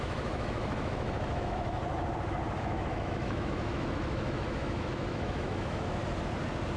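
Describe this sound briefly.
Sawmill machinery running loud and steady: a power-driven circular saw bench cutting planks. The hiss on top of the steady machine noise fades and returns a few times.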